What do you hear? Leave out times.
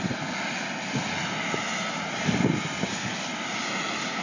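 Loud, steady aircraft turbine noise on an airport apron: a whine with tones that waver up and down over a continuous rumble.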